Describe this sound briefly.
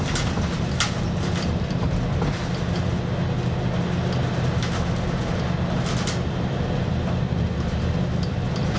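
Cabin noise inside a moving Volvo B7R 8700 city bus: steady diesel engine drone and road rumble.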